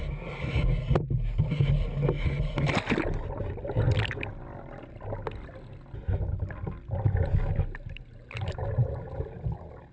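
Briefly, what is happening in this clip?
Water splashing and sloshing around a camera dipped under the sea's surface, with many sharp knocks and a steady low rumble.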